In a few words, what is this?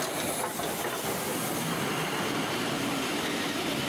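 steam locomotive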